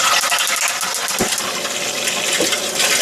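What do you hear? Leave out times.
Camplux portable propane on-demand water heater running water through its freshly Alumiweld-repaired coil for its first test under pressure.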